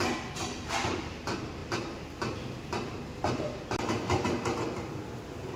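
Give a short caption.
A metal spatula clanking and scraping against a frying pan as food is stirred on a gas stove, in a run of sharp, irregular clinks.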